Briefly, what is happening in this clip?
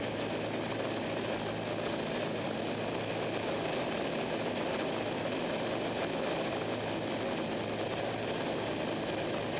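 Single-engine Sonex light aircraft in flight, its piston engine and propeller droning steadily as heard inside the cockpit.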